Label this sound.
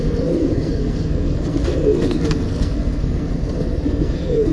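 pigeon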